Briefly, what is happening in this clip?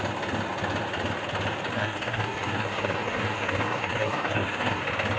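Tractor diesel engine running steadily close by with a fast, even chug, powering a tractor-mounted pole erection machine.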